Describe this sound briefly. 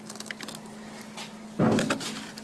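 Light clicks and taps of tiles and plastic tile-leveling parts being handled.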